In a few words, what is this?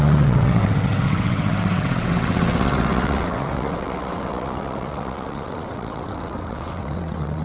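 car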